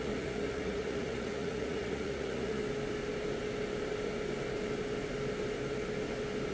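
Hot air rework station blowing steadily, an even hiss with a steady hum, as it heats a BGA reballing stencil to reflow solder paste into balls.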